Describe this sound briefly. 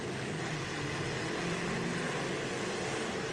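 Several demolition derby cars' engines revving at once, their pitches rising and falling over one another continuously.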